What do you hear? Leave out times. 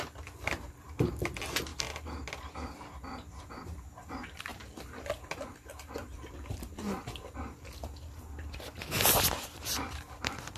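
Greater Swiss Mountain dog bobbing for apples in a bucket of water: irregular splashing, biting and crunching as it mouths the apples.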